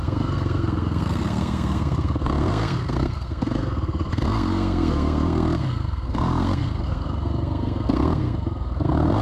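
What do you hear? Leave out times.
KTM 525 XC quad's single-cylinder four-stroke engine revving up and down under hard riding over a rough, rutted trail, with frequent knocks and rattles from the chassis hitting bumps.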